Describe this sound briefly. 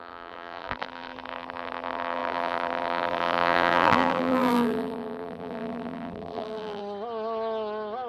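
Rally car racing up a tarmac road.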